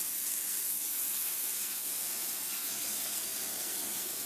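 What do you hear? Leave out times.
Soda blaster's nozzle hissing steadily as compressed air and baking soda strip the finish from a wooden nightstand.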